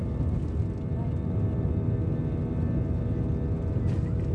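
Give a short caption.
Jet airliner's turbofan engines spooling up to takeoff thrust, heard from inside the cabin.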